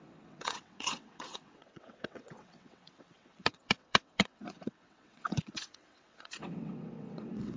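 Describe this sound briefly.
Digging tools striking and scraping packed dirt.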